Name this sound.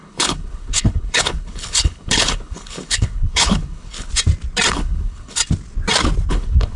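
tractor, shovel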